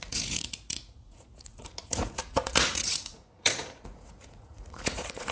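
Packaging of a model-kit partwork issue being torn open and crinkled by hand, in irregular bursts of rustling.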